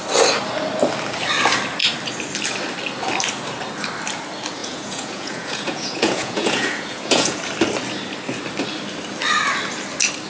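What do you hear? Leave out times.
Soft wet eating sounds of rice and curry eaten by hand: chewing, lip smacks and squishes of fingers working the wet rice, heard as scattered short clicks.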